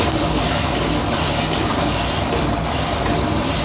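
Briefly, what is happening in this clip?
Hand-milking a water buffalo: milk squirting into a metal bucket, over a steady low rumble.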